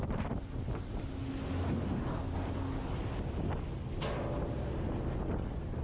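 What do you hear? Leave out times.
Wind buffeting the microphone over rushing, breaking sea water beside a fishing boat in rough sea, with the boat's low rumble underneath. A low steady hum comes and goes at times.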